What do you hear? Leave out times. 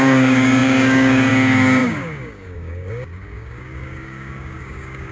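Ski-Doo snowmobile engine pushing through deep powder. The revs climb and fall off, rise again.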